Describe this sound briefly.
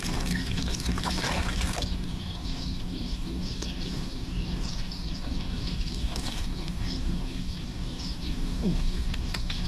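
Water splashing and pouring, with many small crackling splashes, over a steady low hum.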